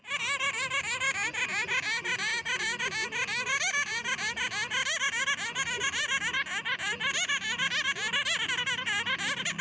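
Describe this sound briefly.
A colony of fruit bats (flying foxes) calling all together.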